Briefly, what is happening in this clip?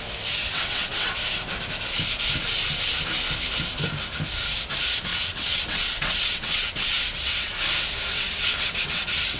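A hand-held pad rubbing back and forth over a poplar-and-alder wooden cutting board as finishing oil is worked in, a dry scratchy sanding sound in quick strokes with a few short pauses.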